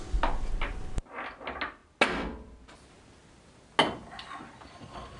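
Light metallic clicks and scraping as a collet holder is seated in a lathe spindle and a steel drawbar is slid through the spindle bore. A sharp metal click with a brief ring comes about two seconds in, and another nearly two seconds later.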